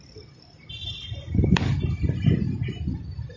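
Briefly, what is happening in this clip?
Wind gusting over the phone's microphone in uneven bursts of low rumble with short lulls between, broken by a few sharp clicks.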